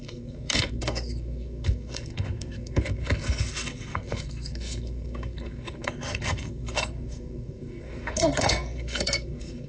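Paper and craft tools being handled on a table: scattered light clicks, taps and paper rustles, with a sharper click about a second in and a short scraping rustle near the end.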